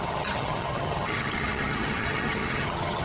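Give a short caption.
Soaked glutinous rice poured from a ceramic bowl into a pot of broth, sliding and splashing in.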